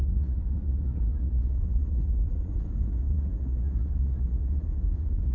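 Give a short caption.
Car driving, heard from inside the cabin: a steady low engine and road rumble, with a few small clicks or rattles.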